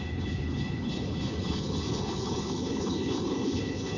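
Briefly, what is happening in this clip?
Freight cars of a mixed freight train rolling past at a grade crossing, steel wheels clacking and rumbling on the rails.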